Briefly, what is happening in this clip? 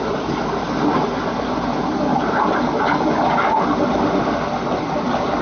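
Running water in a pool: a steady gushing rush with small flickering splashes.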